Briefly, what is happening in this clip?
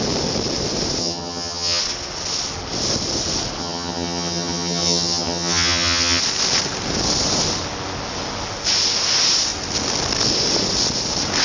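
Wind buffeting the camera microphone in irregular gusts, over the steady drone of a Pegasus Quantum 912 flexwing microlight trike's Rotax 912 engine in flight.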